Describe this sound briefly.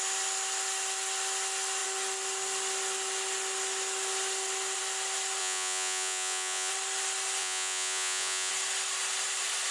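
CNC router spindle running with a steady high whine while a V-bit carves a sign into precision board (high-density urethane foam), with an even hiss from the cut.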